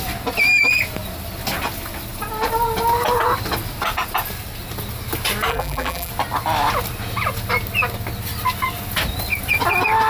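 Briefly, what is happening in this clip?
Bantam chickens clucking and calling off and on.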